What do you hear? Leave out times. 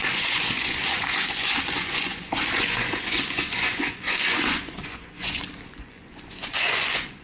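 Clear plastic stretch wrap crinkling and crackling in irregular bursts as it is pulled off a cardboard box by hand.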